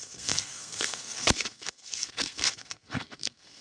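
Plastic bag crinkling and rustling as hands pull at its knot to open it: a run of irregular crackles, the sharpest about one and a half seconds in.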